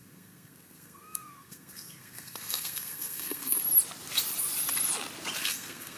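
Baby long-tailed macaque giving a run of shrill, high-pitched squeals from about two and a half seconds in, over the rustle and scrape of dry leaves as the monkeys move about. There is a sharp tap near the end.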